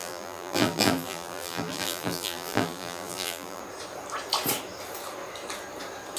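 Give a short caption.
Sounds of eating a meal: scattered soft mouth smacks and clicks of chewing.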